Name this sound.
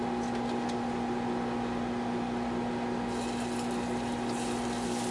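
pouring liquid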